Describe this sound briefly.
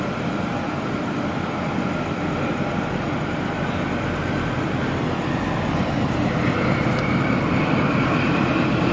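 Steady low rumble of the container ship CMA CGM Pelleas's machinery as it passes close by.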